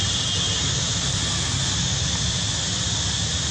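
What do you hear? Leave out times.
Steady low rumble of outdoor background noise.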